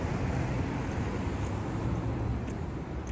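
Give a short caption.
City street traffic: cars running and passing on the street.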